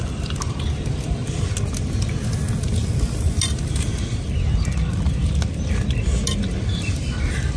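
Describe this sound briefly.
Small clicks and clinks of snail shells being picked at and handled on a wire grill over charcoal.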